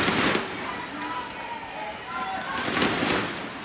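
Arena crowd at a badminton match between rallies: a steady din of many voices, with two loud bursts of crowd noise, one at the start and one about three seconds in.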